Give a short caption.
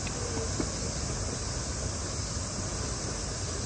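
Outdoor ambience with a few faint crow caws over a steady high-pitched hiss and a low background rumble.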